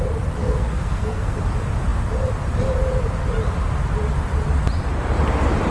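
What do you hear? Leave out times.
A pigeon cooing in short repeated phrases over a steady low rumble, with a few faint high chirps from small birds.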